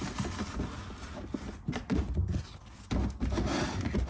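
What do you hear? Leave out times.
Handling noises of a pair of sneakers and their cardboard shoebox: rustling wrapping with a scatter of taps and knocks.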